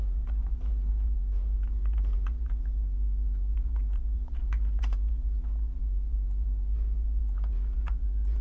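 Typing on a computer keyboard: irregular clicking keystrokes over a steady low hum.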